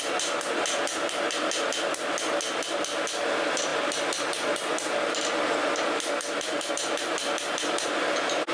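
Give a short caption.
Hand hammer striking red-hot steel bar stock on an anvil in a steady run of rapid blows, forging an S hook, with the anvil ringing on between strokes.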